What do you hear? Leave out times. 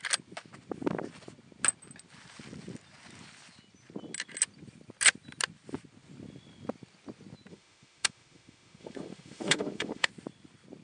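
Bolt-action Zastava M85 mini Mauser rifle being handled: a series of sharp metallic clicks and clacks from the action.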